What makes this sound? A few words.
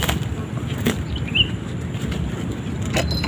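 quail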